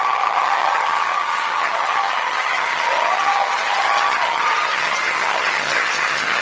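Audience applauding and cheering, with high whoops wavering above the clapping.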